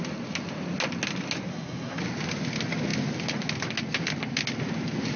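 Storm wind rushing around a truck cab, heard from inside, as a steady low rumble with irregular sharp ticks striking the vehicle.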